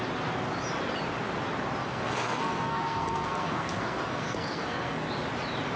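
Outdoor street ambience: a steady hum of traffic, with a short hiss about two seconds in and a few faint high chirps.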